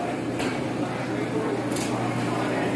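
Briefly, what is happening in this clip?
Indistinct background chatter of people talking over a steady low hum.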